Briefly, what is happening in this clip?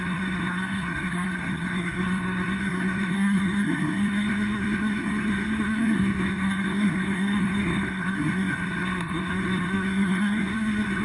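Polaris Outlaw 525 quad's KTM single-cylinder four-stroke engine running under way at speed, over a steady rush of wind and trail noise.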